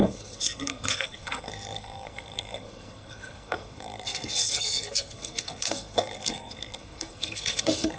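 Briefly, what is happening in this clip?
Paper plates and a squeeze bottle of glue being handled on a tabletop.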